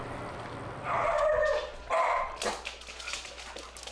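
A dog barking twice, a longer bark about a second in and a short one about two seconds in, followed by quick light clicking of dogs' claws on a hardwood floor.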